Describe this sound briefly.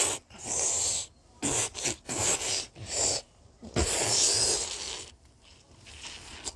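Harsh, hissing growls made by a person's mouth as a monster's attack noises.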